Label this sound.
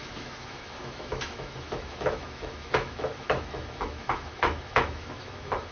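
spoon in pan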